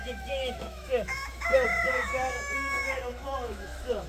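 Chickens clucking, then a rooster crows once, one long call starting about one and a half seconds in and lasting about a second and a half.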